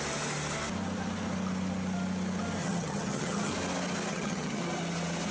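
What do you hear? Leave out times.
Loaded logging truck's diesel engine running as it drives along a road: a steady low drone with road noise.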